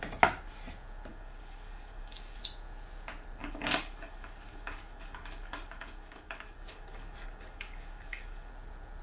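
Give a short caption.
Plywood panels handled and set into a plywood base, giving scattered light knocks and clicks.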